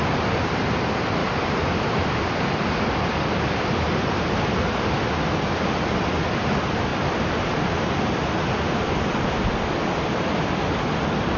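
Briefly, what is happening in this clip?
Spring-fed stream rushing over rocks and small ledges in whitewater rapids: a loud, steady wash of water noise.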